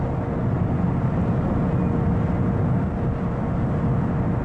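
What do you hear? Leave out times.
Steady drone of a car ferry's engines heard from the open deck, a low hum made of several steady tones, over a continuous hiss of wind and rushing water.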